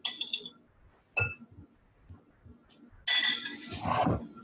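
Kitchen utensils and a mixing bowl clinking and clattering: a few separate clinks, then a busier run of clatter about three seconds in.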